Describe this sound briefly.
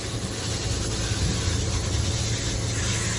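Garden hose nozzle spraying water through an air-conditioner condenser coil from the inside, rinsing dirt out of the fins.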